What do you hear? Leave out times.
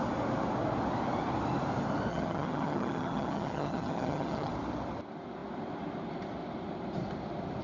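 UK police car siren sounding in heavy traffic.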